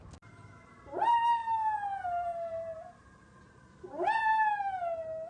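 Small black dog howling twice. Each howl rises quickly and then slides slowly down in pitch over nearly two seconds.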